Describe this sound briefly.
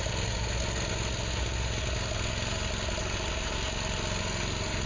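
Engine of a Sears Custom 7 garden tractor converted to an off-road go-kart, running under load as it is driven.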